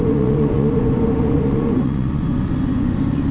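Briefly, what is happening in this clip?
Kenworth T800 dump truck's diesel engine and road noise heard from inside the cab as the truck pulls steadily up an on-ramp and onto the freeway.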